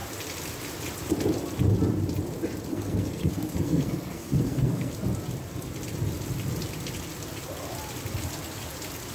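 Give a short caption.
Heavy rain falling steadily.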